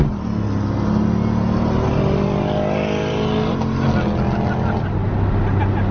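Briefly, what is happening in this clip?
Turbocharged Mustang's engine heard from inside the cabin under light acceleration on the freeway.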